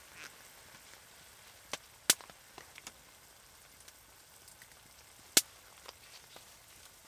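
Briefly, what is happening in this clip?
Open spruce-wood fire crackling, with irregular sharp pops, a handful of them much louder than the rest, over a faint steady hiss.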